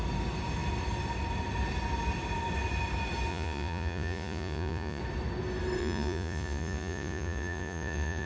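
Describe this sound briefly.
Freight train cars rolling past with a steady low rumble and thin, high wheel squeals.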